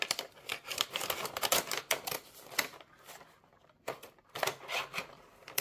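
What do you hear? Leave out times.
Fingers tapping, pressing and scratching on the stiff clear plastic blister of a carded toy cookware set, making rapid irregular clicks and crinkles.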